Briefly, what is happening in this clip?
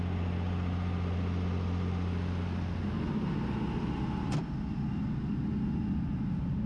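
John Deere 3350 tractor's diesel engine running steadily as the tractor drives.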